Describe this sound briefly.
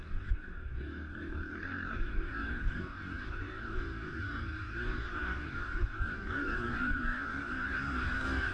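KTM 350 SX-F single-cylinder four-stroke motocross engine under hard riding, its note rising and falling over and over as the throttle is opened and closed.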